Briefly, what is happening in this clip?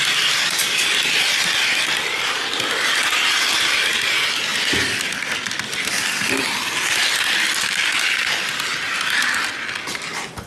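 Model train wheels rolling along the layout's track.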